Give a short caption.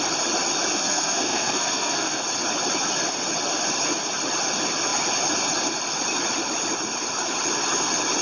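Large waterfall crashing over rock: a loud, steady rush of falling water that never changes.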